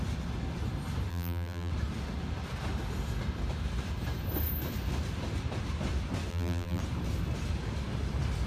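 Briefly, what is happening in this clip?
Freight train passing.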